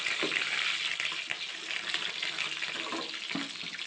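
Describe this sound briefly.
Raw-mince mutton kababs frying in hot oil.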